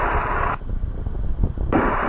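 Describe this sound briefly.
Light aircraft's radio or intercom audio cutting in and out: three bursts of hiss that start and stop abruptly, with no clear words, over a low steady engine rumble.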